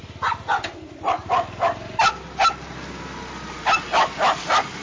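Dog barking in short, sharp barks, about seven in quick succession, then a pause, then another run of four near the end, over a steady low hum.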